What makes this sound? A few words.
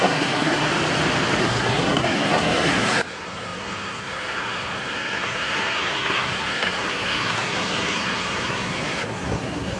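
traffic noise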